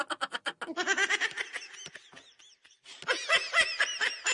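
High-pitched snickering laughter in a rapid string of short pulses. It fades out about two seconds in and starts again a second later.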